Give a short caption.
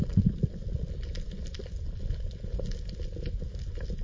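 Water noise picked up by an underwater camera.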